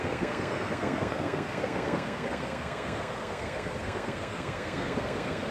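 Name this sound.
wind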